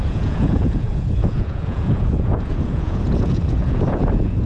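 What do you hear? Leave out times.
Wind rushing over the microphone of a camera on a mountain bike riding fast down a dirt trail, with tyre noise and frequent short knocks and rattles from the bike over bumps.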